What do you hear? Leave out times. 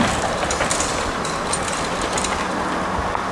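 Mountain bike passing over dirt trail and wooden ramps.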